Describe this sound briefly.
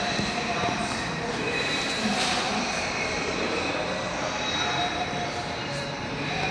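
Steady indoor background noise with a few thin, high steady tones running through it and no distinct events.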